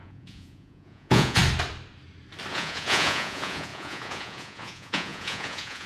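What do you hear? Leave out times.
Rustling and knocking of things being handled, in irregular bursts.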